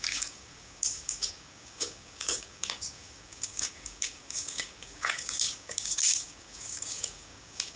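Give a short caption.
Slime being pulled and scraped by hand out of a clear plastic container and pressed into a dish of foam beads.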